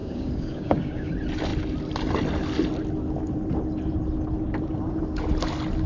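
Water lapping against a bass boat's hull, with wind on the microphone and a steady hum, from the bow-mount electric trolling motor holding the boat in place. A single sharp click sounds about a second in.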